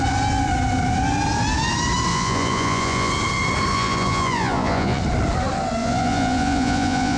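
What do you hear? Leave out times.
The brushless motors of a 5-inch FPV quadcopter (XING X2207 2450KV) whining in flight over a rushing of wind.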